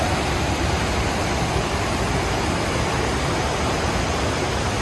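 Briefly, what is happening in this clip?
Fast river rushing over boulders below a stepped weir waterfall: a steady rush of whitewater, the river running high after the monsoon rains.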